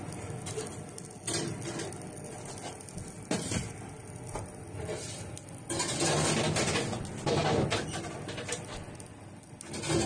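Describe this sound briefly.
Metal baking tray and oven racks clattering and scraping at an open oven.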